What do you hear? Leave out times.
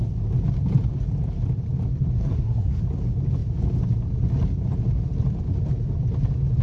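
Car driving slowly on a rough dirt track, heard from inside the cabin.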